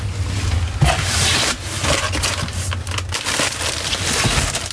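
Rummaging through clothes in a cardboard storage bin, with plastic bags crinkling and rustling; the rustling is loudest about a second in and again around three and a half to four and a half seconds in.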